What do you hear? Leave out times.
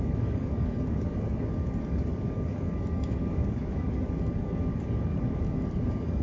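Jet airliner cabin noise on descent to land: a steady, loud rumble of the engines and rushing air, with a thin, steady high tone running through it.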